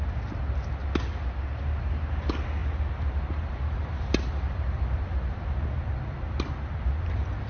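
Tennis ball pops from racquet strikes and court bounces during a rally: four sharp hits about one and a half to two seconds apart, the loudest near the middle. A steady low rumble runs underneath.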